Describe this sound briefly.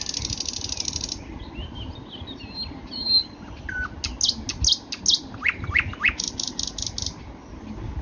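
Songbirds chirping.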